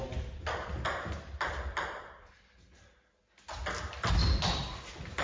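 Table tennis ball clicking off the bats and the table in play, a quick run of sharp clicks with a short ring in the hall. About halfway through there is a second of near silence, and then the clicks start again.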